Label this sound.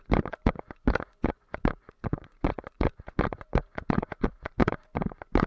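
footsteps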